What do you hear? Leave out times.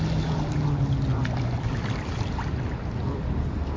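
A flock of Canada geese on the water giving scattered short calls.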